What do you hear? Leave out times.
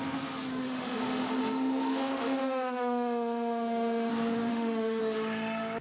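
Rally cars driven flat out one after another.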